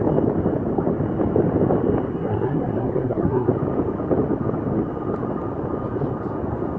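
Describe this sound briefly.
Boeing 747-400's four Rolls-Royce RB211-524H turbofans at take-off power as the jet climbs away after lift-off: a steady, even jet roar that slowly fades as it gains distance.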